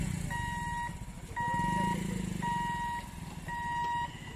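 Level-crossing warning buzzer beeping steadily, about once a second, as the electric boom barrier lifts, with motorcycle engines running as the bikes move off across the tracks.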